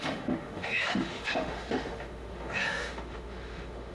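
A man breathing out hard during push-ups, one breath about a second in and another near three seconds, with a few short knocks in between.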